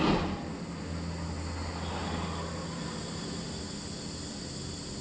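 Steady vehicle running noise: a low engine hum over an even rush of road and wind noise, with a brief louder whoosh at the start.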